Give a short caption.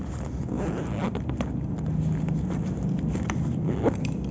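Equipment being handled close to the microphone, with scattered clicks, scrapes and rustles over a low steady rumble.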